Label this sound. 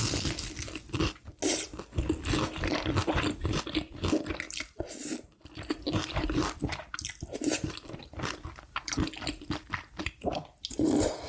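person eating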